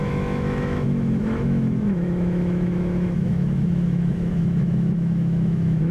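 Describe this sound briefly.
Audi 4000S Quattro's inline five-cylinder engine droning through a straight-pipe exhaust at mostly part throttle, heard from inside the cabin.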